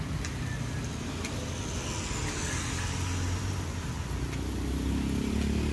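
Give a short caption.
Passing road traffic.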